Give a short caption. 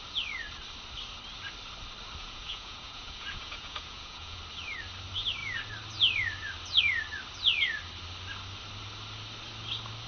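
Male northern cardinal singing: several phrases of clear, repeated down-slurred whistles, each phrase a run of quick falling notes.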